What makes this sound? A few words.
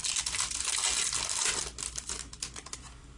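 card pack wrapper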